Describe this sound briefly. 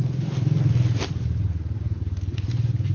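Electric pet hair clippers buzzing steadily while trimming a dog's long coat.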